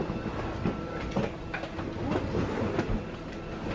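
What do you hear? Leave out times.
Fifth-wheel RV's electric slide-out room moving out under its motor.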